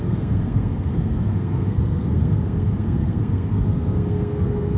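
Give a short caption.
Steady low rumble of an Airbus A320's IAE V2500 engines and the airflow, heard inside the passenger cabin in flight. Faint steady tones sit above the rumble.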